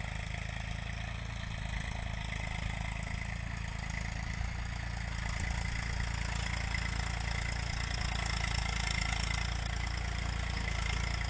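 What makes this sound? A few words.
tractor engine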